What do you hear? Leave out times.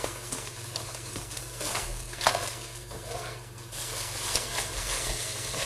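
A taped cardboard box being pulled open and handled: rustling, scraping and crackling of cardboard and packing tape.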